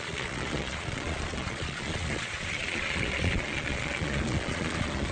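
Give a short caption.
Hot tub water churning and bubbling in a steady rush.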